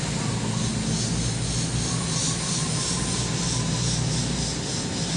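Steady low rumble and hiss with a faint pulsing up high, as a Crown JH126 woofer's cone is driven slowly through an excursion test at a few hertz, a test tone too low to be heard as a pitch.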